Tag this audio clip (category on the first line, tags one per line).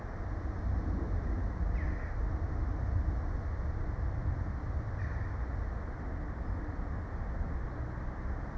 Soundscapes > Nature
meadow
raspberry-pi
soundscape
nature
phenological-recording